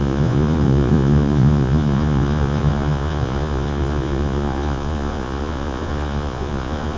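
Fast-flowing river water rushing and churning over a riffle: a steady low rush that swells slightly about a second in.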